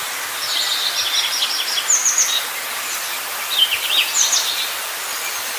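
Small birds twittering: quick runs of high chirps in two bursts, the first about half a second in and the second about three and a half seconds in, over a steady background hiss.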